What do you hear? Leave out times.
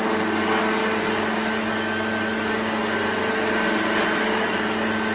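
An electric motor running steadily.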